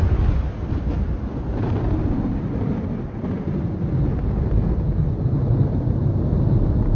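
A low, rumbling noise with no distinct tone, swelling and easing slightly, that fades somewhat near the end.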